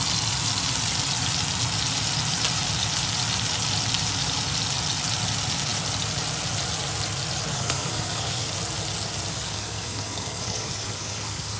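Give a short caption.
Seasoned beef steak sizzling as it sears in oil in a nonstick frying pan.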